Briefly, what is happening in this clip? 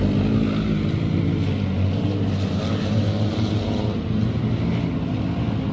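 Several wingless sprint cars racing on a dirt oval, their engines rising and falling in pitch as they power through the turns. The sound breaks off and changes abruptly a few times.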